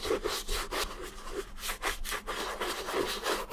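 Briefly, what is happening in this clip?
A small wooden-handled dauber brush scrubbing neutral leather cream into the smooth leather of a Red Wing boot in quick back-and-forth strokes.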